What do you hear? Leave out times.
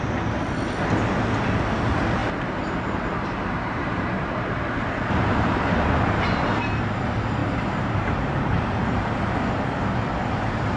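Steady drone of engines running on a construction site, with a few light metallic clicks and clanks from work on the rig.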